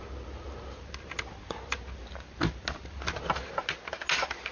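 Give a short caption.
Light clicks and taps of an HP Pavilion G6 laptop's plastic housing and parts being handled and fitted during reassembly.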